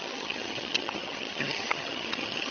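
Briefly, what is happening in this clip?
Shallow river rushing steadily over rocks, with scattered light clicks of footsteps on loose flat stones.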